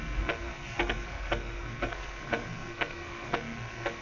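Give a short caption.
Computer playback of a snare drum stick-control exercise: an even, unbroken stream of single strokes in triplets at a slow metronome tempo.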